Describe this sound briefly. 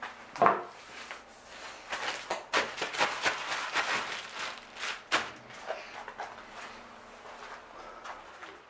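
Scratchy rubbing and plastic crinkling as hands work along a painted wooden mast, with many short sharp clicks throughout.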